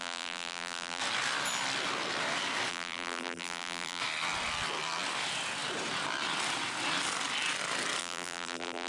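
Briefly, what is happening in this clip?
Several motocross dirt bike engines revving and running around a dirt track, a dense buzz that rises and falls as the bikes accelerate.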